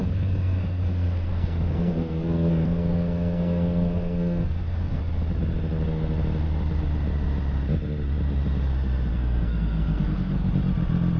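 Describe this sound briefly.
Triumph Street Triple RS inline-three engine with an SC Project SC-1 aftermarket exhaust, first running under way with its pitch stepping up and down through the gears.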